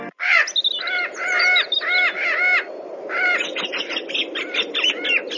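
A flock of parakeets squawking: a run of short, shrill calls, each rising and falling, several a second in quick groups over a busy background of chirping. The calls start about a third of a second in.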